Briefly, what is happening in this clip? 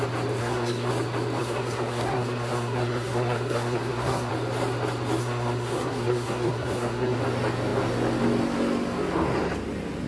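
Metal lathe spinning a crankshaft while an abrasive strip of sandpaper is pulled around a journal to polish it: a steady rubbing rasp over the lathe motor's hum.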